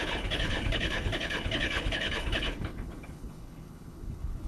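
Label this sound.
tractor starter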